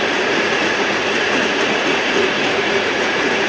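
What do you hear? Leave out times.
ÖBB Nightjet night-train coaches rolling past on the rails with a steady rumble of wheels.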